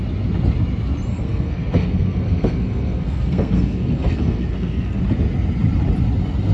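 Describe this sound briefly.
Diesel-hauled train running on the line with a steady low rumble.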